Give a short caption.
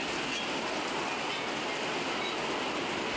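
Heavy rain pouring steadily, with scattered sharp ticks of drops. A distant steady horn-like tone sounds through it.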